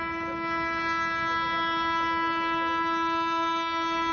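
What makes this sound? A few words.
freight train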